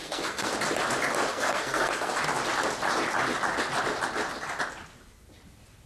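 Audience applauding for about five seconds, then the clapping dies away quickly.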